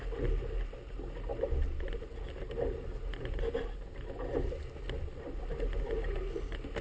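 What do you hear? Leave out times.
Wind buffeting and choppy water slapping against a small boat's hull, muffled and low, with an uneven, gusty flutter.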